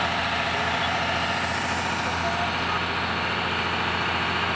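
Zoomlion concrete mixer truck's diesel engine running steadily while the truck discharges concrete.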